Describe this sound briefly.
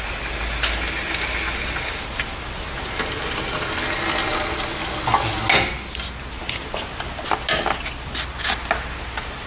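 A manual glue binding machine being worked: a series of sharp mechanical knocks and clatters over a low steady hum.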